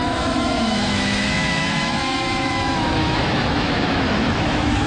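FPV quadcopter's electric motors and propellers whining in flight, several pitches gliding up and down as the throttle changes, over a constant rush of air noise.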